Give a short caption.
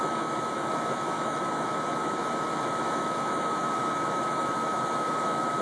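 Helicopter in flight heard from inside the cabin: a steady engine and rotor din.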